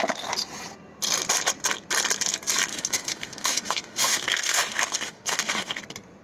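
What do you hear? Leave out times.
Irregular metallic clinks and knocks in busy clusters with short pauses, from metal objects being handled.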